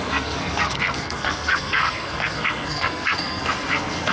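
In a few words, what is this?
duck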